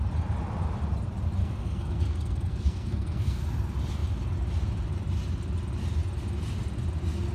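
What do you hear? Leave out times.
Freight train of covered hopper cars rolling past at a grade crossing: a steady, heavy rumble of steel wheels on the rails.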